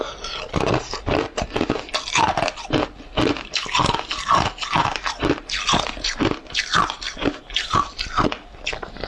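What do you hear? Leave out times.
Close-miked crunching and chewing of carbonated ice, the frosty, porous white ice bitten off a block: dense, irregular crisp crunches one after another.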